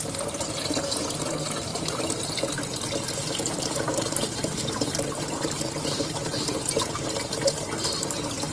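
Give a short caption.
Steady trickling of running water, with faint high chirps from small aviary birds.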